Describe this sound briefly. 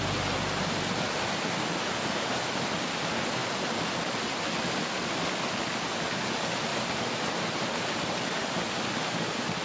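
Waterfall.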